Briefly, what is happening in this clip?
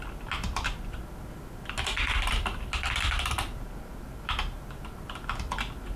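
Stock HK Gaming GK61 60% mechanical keyboard.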